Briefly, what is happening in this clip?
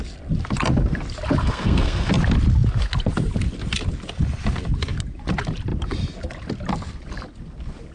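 Wind buffeting the microphone with irregular knocks and bumps of a paddle and gear against plastic kayak hulls as the two kayaks jostle on the sea.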